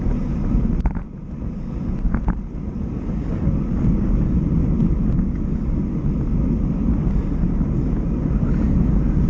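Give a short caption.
Wind rushing over a handlebar-mounted camera's microphone on a road bike at riding speed, mixed with tyre and road rumble, with a few light clicks.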